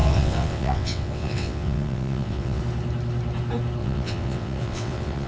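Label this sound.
engine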